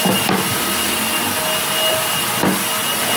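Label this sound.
wood slab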